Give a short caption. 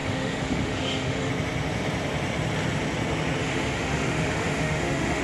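Cockshutt 1600 tractor's engine running steadily while hitched to the pulling sled.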